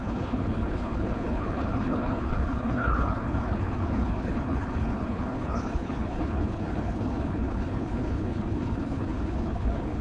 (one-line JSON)
{"title": "neue maastrichter - train, dog", "date": "2011-10-03 01:40:00", "description": "cologne, night, freight train passes, dog mourns", "latitude": "50.94", "longitude": "6.93", "altitude": "56", "timezone": "Europe/Berlin"}